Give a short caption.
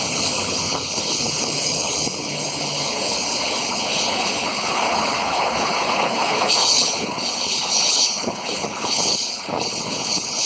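WDP-4D diesel-electric locomotive's EMD two-stroke engine running under power as it passes, hauling a rake of LHB coaches.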